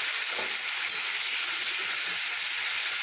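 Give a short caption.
Tomato paste sizzling steadily in hot oil in a steel kadai.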